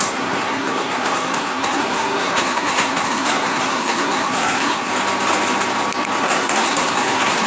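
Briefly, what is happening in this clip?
A steady mechanical hum with a high, even whine, and faint scattered clicks.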